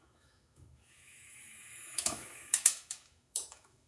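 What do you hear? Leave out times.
Hand pliers working electrical wires at a junction box.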